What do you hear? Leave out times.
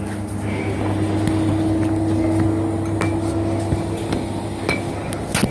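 Kitchen clatter: a few light clinks of glass and dishware.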